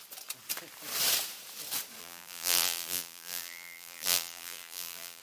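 Pruning hooks swung by hand into a leafy hedge: a swishing cut through leaves and twigs about every second and a half, with a brief high whistle-like tone just past the middle.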